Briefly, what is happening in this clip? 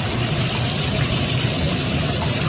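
Bathtub faucet running.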